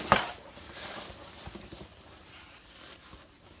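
Handling noise of a nylon backpack and its frame being worked together: one sharp click about a third of a second in, then faint rustling and small ticks that die away.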